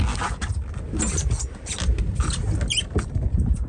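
Irregular clicks and taps of rod and reel handling at the boat's rail, with wind buffeting the microphone and a brief high squeak about three seconds in.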